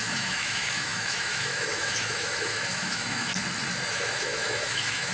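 Water running steadily from a bathroom sink tap while a lathered face is washed.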